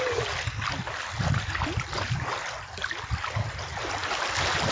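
Shallow lake water lapping and splashing around a person's legs as she wades through it, the splashing growing louder toward the end.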